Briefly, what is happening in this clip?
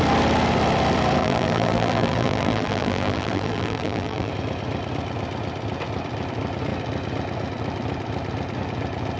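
Motor vehicle engine running steadily.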